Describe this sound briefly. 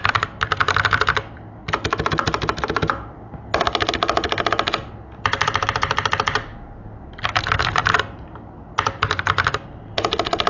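Typing on a Royal Kludge RK61 60% mechanical keyboard.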